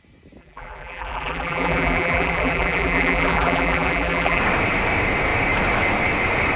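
Shinkansen bullet train passing at speed. A loud, even rushing noise swells in over about a second, holds steady with a thin high whine running through it, and begins to fade near the end.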